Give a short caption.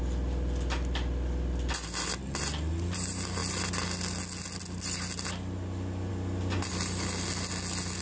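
Flux-core arc welding with 5/64-inch NR-233 self-shielded wire on a steel column splice: a steady crackling, sputtering arc.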